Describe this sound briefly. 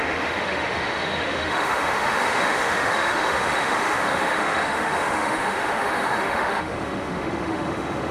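Boeing 777 freighter's jet engines running with a steady rumble and a thin high whine.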